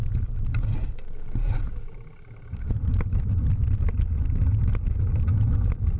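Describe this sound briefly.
Conway E-Rider electric mountain bike being ridden: a heavy low rumble of riding noise on the bike-mounted microphone, full of clicks and rattles from jolts over steps and pavement.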